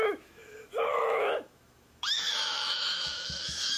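A person's voice screaming: a high-pitched, held cry of about two seconds that starts about halfway in. Before it, a sung note ends just after the start and a short, raspy vocal burst comes about a second in.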